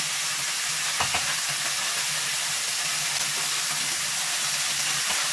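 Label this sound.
frying meat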